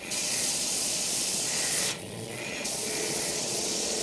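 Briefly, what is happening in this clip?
Hiss of air from a GSI Creos PS.770 gravity-feed airbrush spraying paint in passes close to the canvas.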